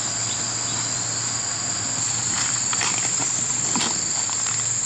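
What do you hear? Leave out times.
Steady high-pitched insect chorus.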